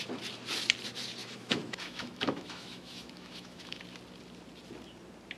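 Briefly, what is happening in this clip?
Gloved hands rubbing and pressing a coarse dry spice rub into a raw brisket on a metal sheet pan: irregular rustling, scraping strokes with a few sharp taps, over a steady low hum.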